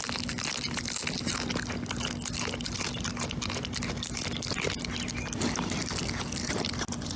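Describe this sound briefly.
A 9-pound Maltese chewing a raw, bone-in chicken leg quarter.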